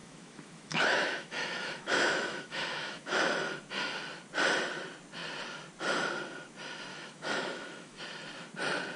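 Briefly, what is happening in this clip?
A person breathing hard and fast.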